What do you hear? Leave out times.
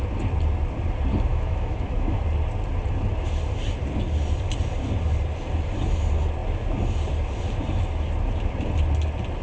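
Passenger train in motion, heard from inside the carriage: a steady low rumble of the wheels running on the rails.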